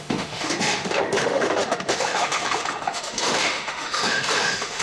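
Metal pots and pans clanking against each other as they are rummaged through in a low kitchen cupboard, in a quick irregular clatter.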